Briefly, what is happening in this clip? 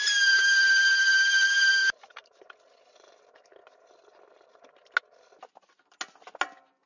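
Benchtop bandsaw running and cutting through a wooden board, a steady whine with several fixed tones.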